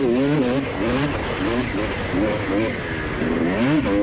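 2006 Honda CR250's single-cylinder two-stroke engine revving hard while riding, its pitch rising and falling as the throttle is worked. The revs drop early on and climb again near the end.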